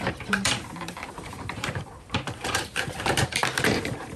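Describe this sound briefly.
Small plastic toys clicking and clattering on a wooden table.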